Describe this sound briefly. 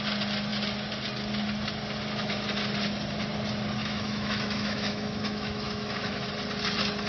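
Billy Goat DL1801 truck-loader leaf vacuum running steadily at working speed, its engine humming while the hose sucks up leaves and hedge clippings, with frequent clicks and crackles of debris passing through the hose.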